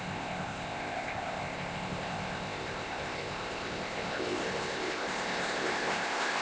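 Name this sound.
diesel locomotive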